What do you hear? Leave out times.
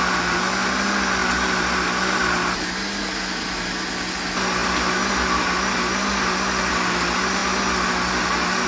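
Red Britânia electric blender running steadily, its motor blending a pale, creamy mixture in the plastic jar.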